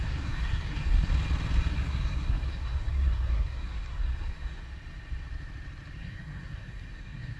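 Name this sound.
motorcycle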